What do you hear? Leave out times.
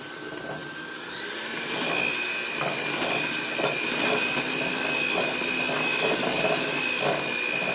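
Electric hand mixer beating chocolate cake batter.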